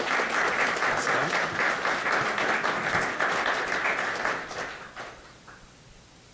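Audience applauding, a short round of clapping that fades out about five seconds in.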